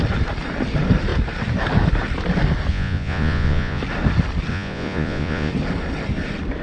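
Wind rushing over an action camera's microphone, with the uneven rumble and small knocks of a mountain bike's tyres rolling fast over a dry dirt trail.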